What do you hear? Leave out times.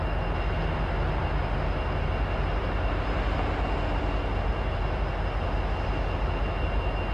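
A consist of diesel-electric freight locomotives idling while waiting to depart: a steady low rumble with a thin, constant high whine.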